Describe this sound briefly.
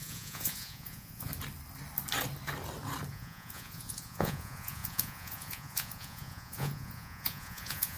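Molten borax bubbling in a metal pan over a coal forge fire, with irregular crackles, pops and sizzling as its water is driven off on the way to anhydrous borax. A steady low hum runs underneath.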